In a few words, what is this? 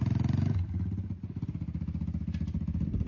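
motorcycle engine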